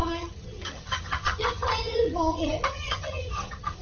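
A young voice murmuring indistinctly, with light clicks and taps of small diecast metal toy cars being handled.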